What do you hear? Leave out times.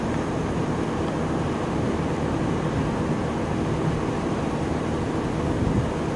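Wind buffeting the microphone in a steady low rumble.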